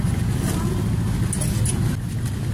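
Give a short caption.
A motor vehicle engine running.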